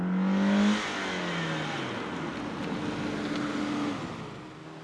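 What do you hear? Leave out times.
2013 Subaru BRZ's 2.0-litre flat-four engine, heard from the roadside as the car drives past several times. Its pitch climbs as it accelerates and drops as it goes by.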